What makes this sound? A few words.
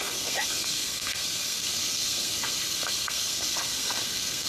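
chair poles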